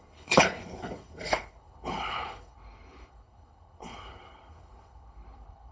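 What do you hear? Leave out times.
Handling noise as casting gear is moved.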